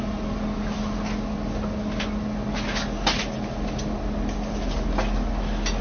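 A few sharp metallic clicks and knocks as a steel block is shifted and seated in a milling machine vise, over a steady low hum.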